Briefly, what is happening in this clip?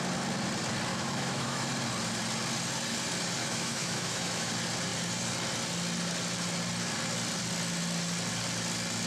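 Allis-Chalmers tractor engine running steadily under load, pulling a weight sled.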